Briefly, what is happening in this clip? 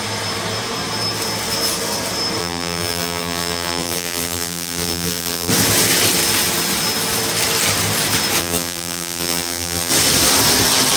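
Bagless upright vacuum cleaner running steadily with a thin high whine.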